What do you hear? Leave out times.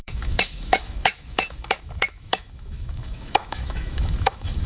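Cleaver chopping vegetables, including lemongrass stalks, on a thick wooden chopping block.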